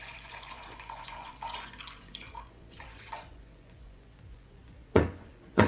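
A cup of boiling water being poured into a bowl, splashing for about three seconds. Two sharp knocks come near the end.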